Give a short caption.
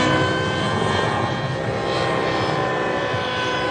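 Align T-Rex 700 radio-controlled helicopter in flight: the whine of its rotor and drive rises and falls in pitch again and again as it manoeuvres.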